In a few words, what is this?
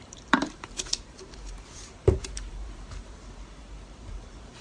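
pouring liquid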